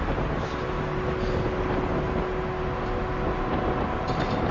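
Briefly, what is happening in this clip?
Strong wind buffeting the microphone high on an open steel lattice tower: a steady, loud low rumble.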